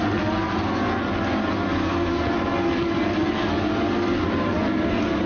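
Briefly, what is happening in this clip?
Racing motorcycle engines at a circuit, several running at once, their pitch rising and falling as the bikes rev and pass.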